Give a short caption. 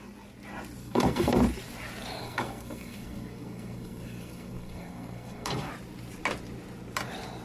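Spatula clicking and scraping against a nonstick frying pan as runny eggs are stirred, in short, sharp strikes at irregular intervals.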